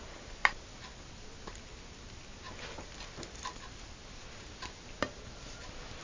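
Sparse, faint clicks and taps of a glass bowl and plates being handled as dal is poured over rice and a lime is squeezed by hand.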